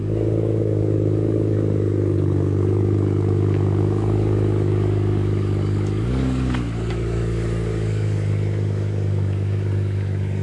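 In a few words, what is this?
car engine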